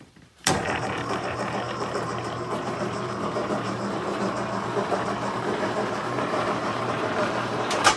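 Electric motor of a motorized studio backdrop roller running steadily for about seven seconds as it lowers a backdrop, with a low hum. It starts with a click and stops with a sharper, louder click.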